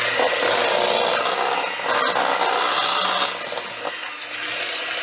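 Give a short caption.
A SHAMI electric hand mixer running, its beaters churning a thick creamed butter, sugar and egg-yolk cake mixture and scraping around a metal bowl. A loud, steady motor hum sits under a grainy scraping noise.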